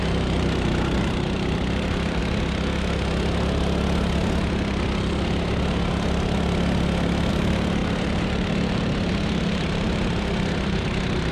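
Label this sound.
small engine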